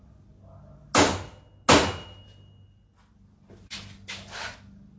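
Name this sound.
center punch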